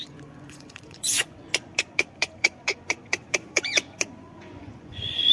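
A quick run of about a dozen sharp clicks, about five a second, after a short loud burst, then an Indian ringneck parrot gives a short harsh squawk near the end.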